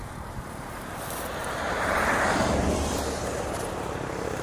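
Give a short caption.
A motor vehicle engine running nearby.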